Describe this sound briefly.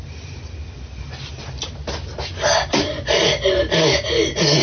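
A boy gasping and huffing several times in a row, breathy bursts with a little voice in them, reacting to the sourness of a freshly eaten extreme sour candy.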